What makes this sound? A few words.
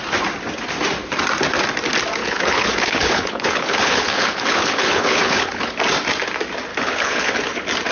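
deep fryer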